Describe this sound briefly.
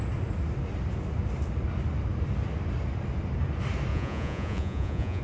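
Steady low rumble of city traffic and trains.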